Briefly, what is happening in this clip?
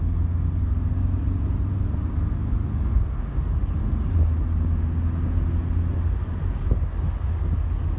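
Opel Manta GTE being driven, with a steady low engine and road rumble.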